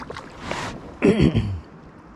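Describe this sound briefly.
Fly reel clicking and ratcheting as a hooked whitefish is played and reeled in, over a steady hiss of river water.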